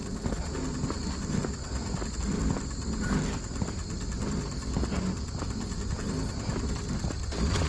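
Bicycle riding along the trail, with its rolling and rattling and wind rumbling on the microphone. A steady high insect chirring runs behind it.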